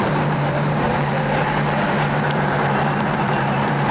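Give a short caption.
Steady road noise inside a moving car's cabin on the highway: a constant low engine drone under a hiss of tyres and wind.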